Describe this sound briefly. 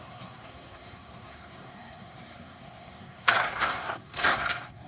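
Chicken feet deep-frying, the hot oil bubbling steadily in a stainless steel pot.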